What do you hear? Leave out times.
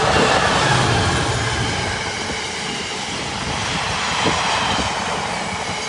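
A Class 66 diesel locomotive with a two-stroke EMD V12 passes hauling a long container freight train.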